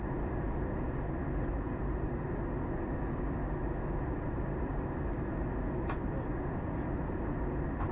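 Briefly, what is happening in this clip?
Steady cabin noise inside an Airbus A321 airliner in flight: the drone of its jet engines and rushing airflow, with a few faint steady tones and occasional faint ticks.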